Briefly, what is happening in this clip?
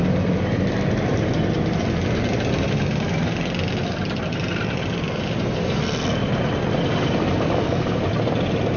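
A stream of Vespa-type motor scooters riding past one after another, their small engines running together in a steady mixed engine noise.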